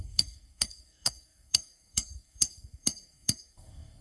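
A hammer driving a metal tent peg: nine sharp, ringing metallic strikes, about two a second, that stop near the end.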